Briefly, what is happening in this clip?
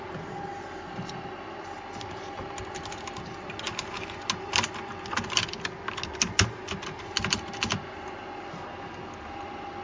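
Keys of a KLIM Domination keyboard with blue switches being pressed.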